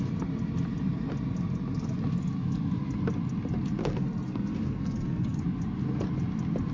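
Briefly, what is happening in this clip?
Scattered light plastic clicks and knocks as gloved hands work a new air filter into the Mazdaspeed 3's plastic airbox and press the lid down, over a steady low rumble.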